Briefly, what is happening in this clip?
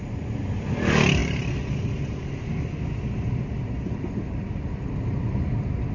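Car heard from inside its cabin while driving on a concrete road: steady engine and tyre noise.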